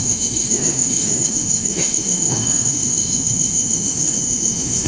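Night crickets chirping in a steady, fast-pulsing high trill.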